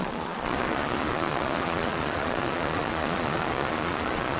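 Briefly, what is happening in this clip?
Small mountain stream flowing over stones.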